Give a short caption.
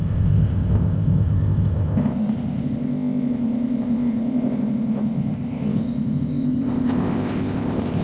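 Motorcycle engine under a rider's camera, with wind noise on the microphone.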